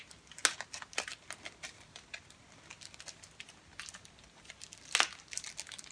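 Scissors cutting slowly along the edge of a package: a few sharp snips among lighter clicks, then packaging crinkling and rustling near the end.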